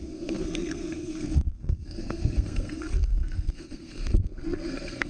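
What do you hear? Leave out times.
Underwater sound picked up through a waterproof camera's sealed body: a low, muffled rumble of water moving around the camera that swells and fades unevenly.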